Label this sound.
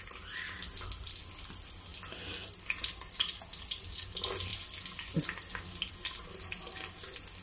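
frying onions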